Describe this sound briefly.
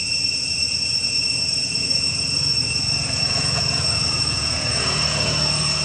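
Insects droning without a break.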